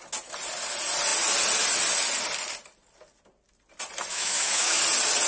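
Carriage of a domestic punchcard knitting machine pushed across the needle bed to knit a patterned row: two passes, each a steady mechanical rush with a high hiss lasting about two and a half seconds, with a pause of about a second between them.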